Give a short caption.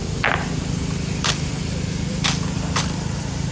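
About ten sharp, short clicks at uneven gaps over a steady low drone.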